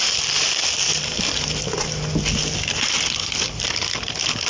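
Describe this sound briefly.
Bubble wrap and a plastic bag crinkling and rustling as they are handled and pulled out of a cardboard box.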